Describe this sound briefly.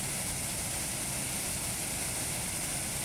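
Water pouring over a small concrete weir and splashing into a shallow river: a loud, steady rushing with no change throughout.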